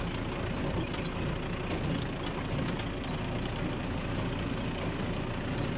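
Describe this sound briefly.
Compact farm tractor's engine running steadily as it drives through tall grass.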